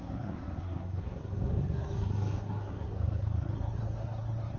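Motorbike engine running steadily at low revs, a low even hum that swells slightly a couple of seconds in.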